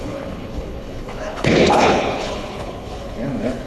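A single loud punch from a boxing glove landing on a man's body about one and a half seconds in, with a short vocal reaction right after it.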